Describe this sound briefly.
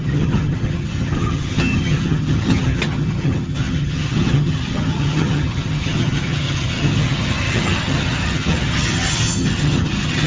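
Loaded freight wagons rolling past on the rails: a steady heavy rumble, wheels clattering over rail joints with a metallic squeal.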